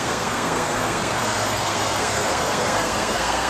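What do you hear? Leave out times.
Steady city street noise: a constant hiss of traffic with no distinct events.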